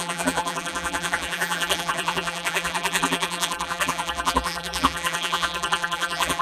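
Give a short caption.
John Deere two-cylinder tractor engine running with a steady, rhythmic exhaust beat.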